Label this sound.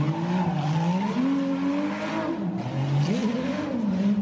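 car engine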